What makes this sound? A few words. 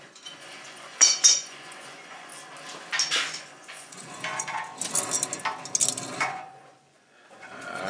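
winch cable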